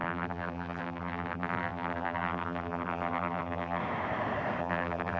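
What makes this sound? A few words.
jet aircraft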